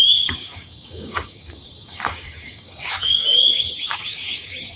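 Steady high-pitched chirring of insects, with footsteps crunching through leaf litter and undergrowth about once a second. A bird gives a short rising chirp twice.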